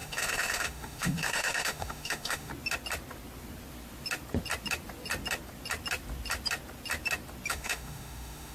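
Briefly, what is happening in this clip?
Light clicking from a small plastic toy: scattered single ticks.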